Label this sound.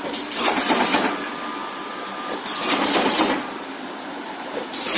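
packaging machine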